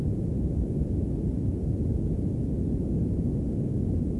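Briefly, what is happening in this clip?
Steady 'padded' white noise, muffled so that the hiss is cut off above the low range and sounds like a deep, even rush.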